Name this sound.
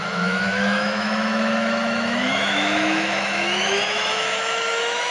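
router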